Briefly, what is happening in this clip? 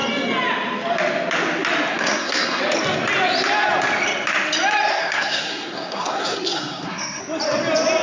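Basketball being dribbled on a hardwood gym floor amid the echoing voices of players and spectators.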